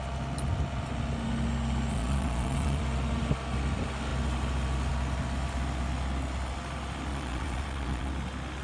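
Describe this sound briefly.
Komatsu CK30 compact track loader's diesel engine running steadily under load as it pushes a leveling grader through loose soil.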